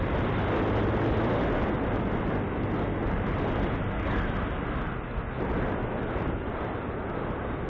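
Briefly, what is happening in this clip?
A vehicle engine running steadily under a loud, even rushing noise.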